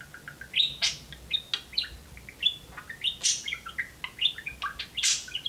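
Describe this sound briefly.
Budgerigar chattering.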